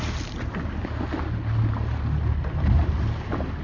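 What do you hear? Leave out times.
Wind rushing on the microphone and sea water washing past a boat's hull, over a steady low rumble from the boat's motor running at trolling speed, with a few brief louder rushes of noise.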